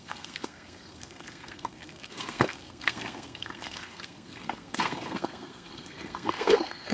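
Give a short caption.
Hands squelching and splashing in wet mud and shallow muddy water, groping for eels: irregular wet slaps, sloshes and trickles, a few louder splashes now and then.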